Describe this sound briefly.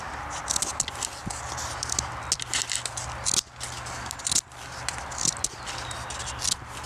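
Fixed-blade knife shaving a green stick to a point.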